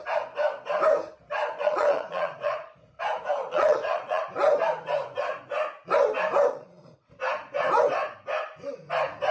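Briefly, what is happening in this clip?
A large black dog barking hard at its own reflection in a mirror, taking it for an intruder.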